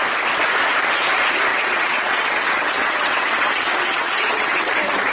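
An audience applauding, a dense, steady clapping that holds at the same level throughout.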